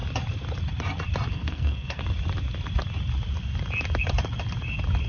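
Rain pattering on the tent fabric as irregular taps and drips, heard from inside the tent.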